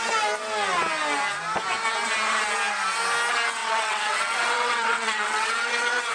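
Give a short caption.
Handheld electric wood planer running continuously and loudly.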